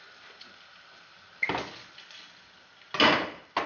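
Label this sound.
frying pan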